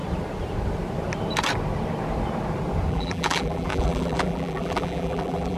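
Steady low rumble of the distant steam train with locomotive N42 running along the line, with a few sharp clicks or clanks about one and a half seconds in and several more past the middle.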